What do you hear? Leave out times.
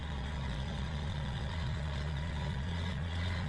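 Heavy earthmoving machine's diesel engine running steadily, with a few faint clanks.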